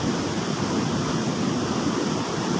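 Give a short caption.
Fast-flowing river rushing steadily, turbulent white water close by.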